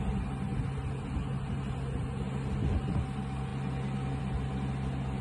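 Engine idling steadily: a constant low hum under an even rushing noise, with a faint steady higher tone.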